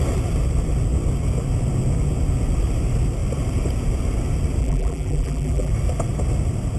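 Steady low rumble of tyre and engine noise inside a car's cabin on a wet, slushy road. A couple of faint ticks near the end come as the windscreen wiper sweeps.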